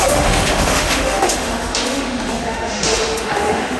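Footsteps on a hard stone floor, a few sharp steps, over indistinct voices in a reverberant hall.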